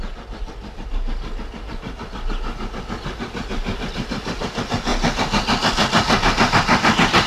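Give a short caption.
Southern 'King Arthur' (N15) class 4-6-0 steam locomotive climbing a 1 in 93 gradient with an express.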